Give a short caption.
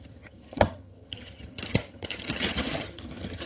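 Close handling noise: crinkling and rustling with a few sharp clicks.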